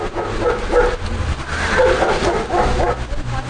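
Shepherd dog barking repeatedly in a quick run, several barks a second.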